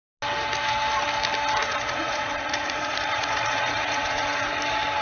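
A rotisserie barbecue's spit motor humming steadily, with meat sizzling and crackling over charcoal as a steady hiss beneath it.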